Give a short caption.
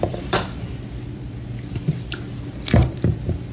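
A few light taps and clicks as lumps of soft modelling clay are handled and set down on a tabletop.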